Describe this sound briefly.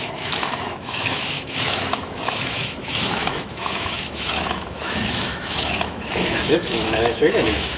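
Paint roller spreading red primer over the rusty steel bed of a dump trailer.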